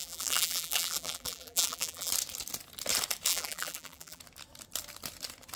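Foil trading-card pack wrapper crinkling and tearing as the pack is opened, a dense irregular crackle that stops abruptly at the very end.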